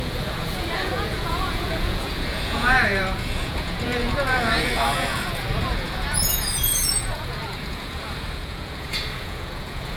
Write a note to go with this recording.
A variety of market selling voice, Traffic sound, Walking through the market